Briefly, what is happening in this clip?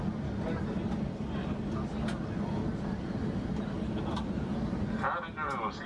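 Cabin noise of a Boeing 737-800 taxiing: a steady hum from its CFM56 jet engines at taxi power, with frequent small clicks and rattles from the cabin as the wheels roll over the taxiway.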